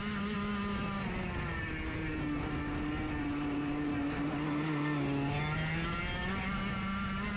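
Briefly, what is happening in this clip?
A 30 hp racing kart's engine at full race pace, its pitch climbing on the throttle and falling away again and again as the kart accelerates and lifts for corners.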